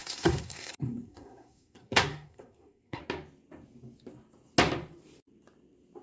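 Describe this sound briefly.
Clear plastic packaging bag crinkling and rustling as a leather belt is unwrapped.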